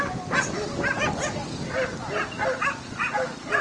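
Dogs yipping and yelping in quick succession, short high-pitched calls at about three a second.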